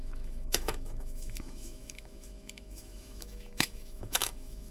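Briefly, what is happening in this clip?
Small handling noises on a wooden workbench as a capacitor and a pen are picked up and handled, with three sharp clicks and taps over a steady low hum.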